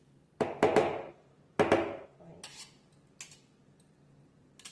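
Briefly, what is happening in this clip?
A metal spoon scraping beaten egg whites off metal hand-mixer beaters over a bowl, with short scrapes and clinks.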